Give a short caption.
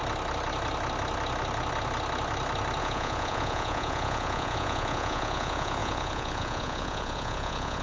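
1999 Mack RD688S roll-off truck's turbocharged diesel engine idling steadily.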